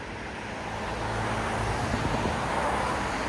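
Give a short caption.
City road traffic: cars and other vehicles passing with engine and tyre noise.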